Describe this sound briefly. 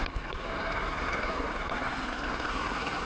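Turbine helicopter lifting off and flying away.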